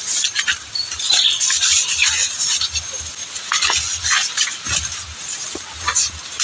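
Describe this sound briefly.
Dry leaf litter and twigs crackling and rustling in irregular clicks as someone works by hand on the forest floor, with birds chirping now and then.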